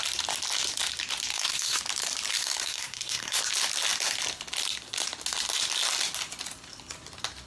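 Crinkly gold foil wrapper of a small toy surprise packet being crumpled and torn open by hand: a dense, continuous crackle that dies down about six and a half seconds in.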